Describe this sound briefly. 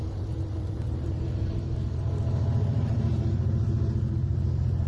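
12 V self-priming portable car wash pump running steadily while it sprays water through a hand spray gun.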